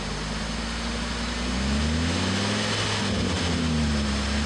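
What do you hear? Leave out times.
Tuned 2012 Volvo C30 R-Design's turbocharged five-cylinder, breathing through an ELEVATE 3-inch downpipe and sport exhaust, heard at the tailpipes as it is revved at a standstill. It idles briefly.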